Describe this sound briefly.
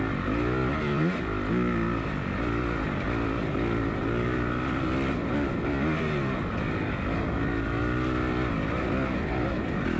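Dirt bike engine revving up and down repeatedly as it is ridden.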